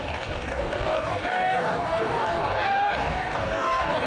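Several distant voices shouting and calling across an outdoor soccer pitch, short calls overlapping one another over open-air background noise.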